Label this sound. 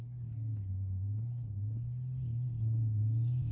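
car engine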